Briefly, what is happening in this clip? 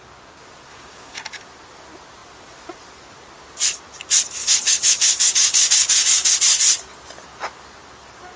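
Aerosol photo-fog spray can.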